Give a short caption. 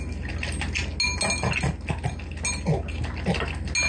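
Boston Terrier eating tuna, egg and kibble from a ceramic bowl: irregular snorting and snarfing through its short nose, wet chomping, and food clicking against the bowl.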